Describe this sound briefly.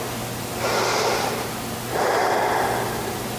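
A person breathing slowly and softly: an inhale, an exhale.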